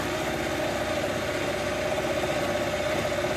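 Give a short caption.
Ducati Desmosedici MotoGP V4 engine running on the stand.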